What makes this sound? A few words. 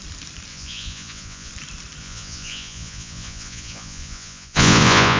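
shotgun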